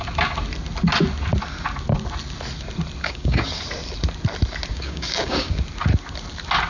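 A toddler eating romaine lettuce: scattered light clicks and taps of a metal fork in a stainless steel bowl, mixed with chewing and crunching of the leaves.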